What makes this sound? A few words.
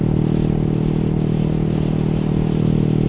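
motorcycle engine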